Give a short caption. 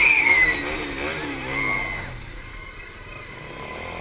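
KTM Duke 390's single-cylinder engine pulling hard under acceleration.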